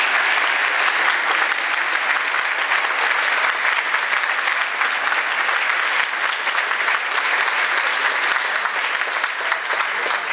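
Large audience applauding steadily, a dense clatter of many hands clapping at once.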